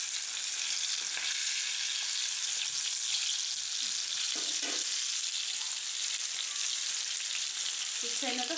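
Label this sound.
frying chicken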